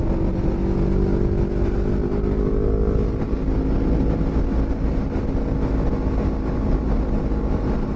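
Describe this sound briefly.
Motorcycle engine running at highway speed under a steady rush of wind noise.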